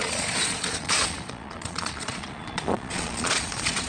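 Plastic bags of LEGO pieces crinkling and rattling as they are handled, with a sharper crinkle about a second in and another near three seconds.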